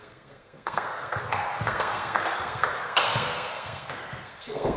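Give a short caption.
Table tennis ball clicking back and forth off the bats and the table in two rallies.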